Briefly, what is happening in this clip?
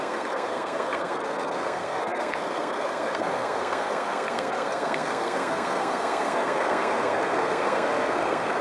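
Steady rush of a waterfall and mountain stream pouring over rocks.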